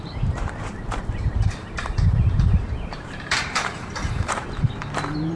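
Footsteps on gravel, a step about every half second with some gaps.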